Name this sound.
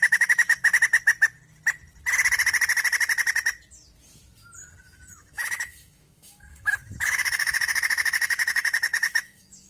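laughingthrush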